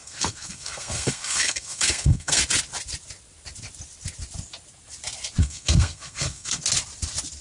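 Irregular knocks, clunks and rustling from hand work, with a heavy thump about two and a half seconds in and two more about five and a half seconds in.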